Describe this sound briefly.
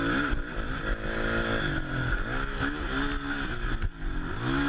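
Yamaha WR450F dirt bike's single-cylinder four-stroke engine revving up and falling back over and over as it is ridden hard through the gears on a rough dirt trail, heard close from a handlebar-mounted camera.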